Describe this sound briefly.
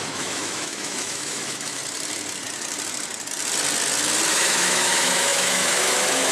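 Monster truck engine running.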